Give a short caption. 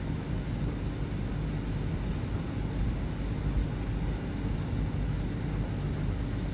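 ICE 4 (Class 412) high-speed train pulling slowly out of the station, a steady low rumble of its running gear on the rails.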